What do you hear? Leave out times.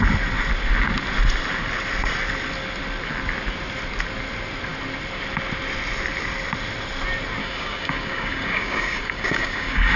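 Snowboard sliding over packed, groomed snow.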